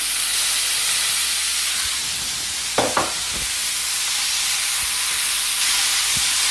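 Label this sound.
frying food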